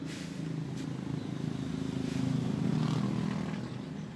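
A motorcycle engine running, getting louder to a peak about two and a half seconds in and then easing off, with a light click about a second in.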